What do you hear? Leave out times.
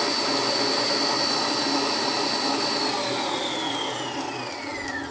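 Al Saif stand mixer's electric motor driving a wire whisk in a stainless steel bowl: it spins up as the speed dial is turned and runs with a steady high whine.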